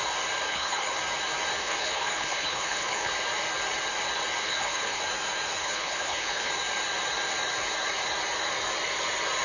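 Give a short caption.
Heat gun on its high heat and high fan setting, fitted with a long extender nozzle, blowing steadily across wet epoxy resin to push it into waves. A steady rushing blow with a faint hum under it, unbroken throughout.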